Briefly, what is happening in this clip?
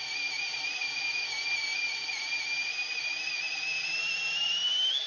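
Milwaukee M12 Fuel cordless drill in low gear boring into a wooden block with an Irwin Speedbor spade bit.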